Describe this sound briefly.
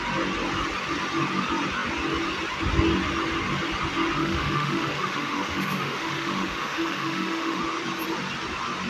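Steady hiss and faint low hum of room tone.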